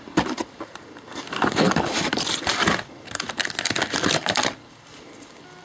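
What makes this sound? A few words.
packaging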